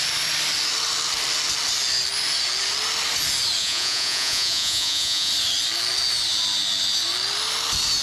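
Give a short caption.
Angle grinder running continuously while cutting metal, its high whine dipping and recovering again and again as it bogs under load.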